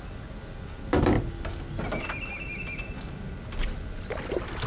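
A single sharp knock against the boat about a second in, followed by a few smaller knocks and handling noises as a catfish is landed at the side of the boat. A faint high chirping repeats in the background.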